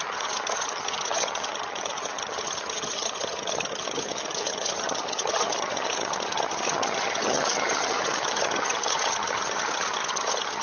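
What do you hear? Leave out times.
Xplorer Ambassador electric scooter riding along, its motor giving a steady whine that drifts slightly up and down in pitch, with frequent rattling clicks from the scooter as it rolls.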